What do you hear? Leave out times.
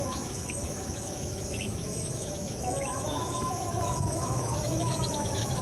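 A steady, high-pitched chorus of insects such as crickets shrilling.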